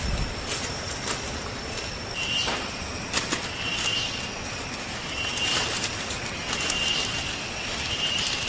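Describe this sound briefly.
Jungle ambience.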